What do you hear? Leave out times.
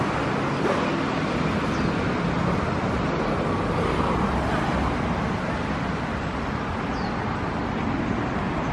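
Street traffic noise: a steady outdoor city hum of road vehicles.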